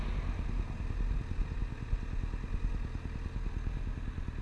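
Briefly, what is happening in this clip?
Motorcycle engine running while the bike is ridden, with a steady low rumble.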